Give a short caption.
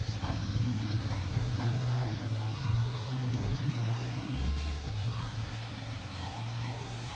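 Steady low hum, like a motor or traffic.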